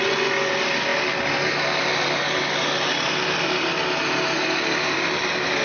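Electric wood-rounding (dowel-making) machine running, its spinning cutter shaving a square wooden stick round as the stick is fed through by hand. The sound is a steady, loud hum with an even cutting noise.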